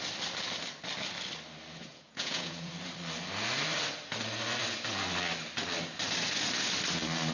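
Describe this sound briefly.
Race cars accelerating hard past on a wet road, engines revving up and dropping back at each gear change. Several separate passes follow one another, each cut off abruptly.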